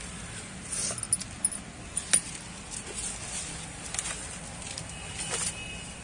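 Broad bean vines being picked by hand: scattered sharp snaps and rustling of leaves, over a steady low hum.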